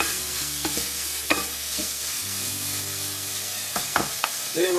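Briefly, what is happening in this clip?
Shredded duck confit with onion and shallot sizzling in duck fat in a frying pan, stirred with a utensil that knocks and scrapes against the pan several times.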